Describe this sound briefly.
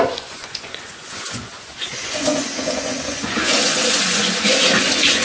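Bathroom sink tap running, water splashing into the basin while hands and face are washed.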